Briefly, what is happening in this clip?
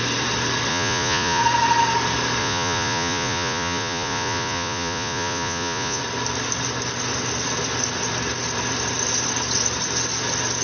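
Rivett 918 turret lathe running with its spindle turning.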